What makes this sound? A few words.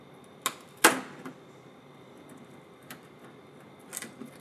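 hand saw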